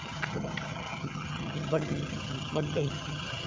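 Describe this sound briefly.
Goods truck's engine running close by.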